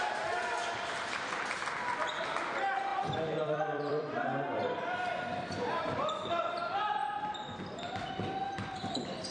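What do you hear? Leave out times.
Basketball game in a gym: a ball bouncing on the court with many short knocks, under the echoing voices and shouts of players and spectators.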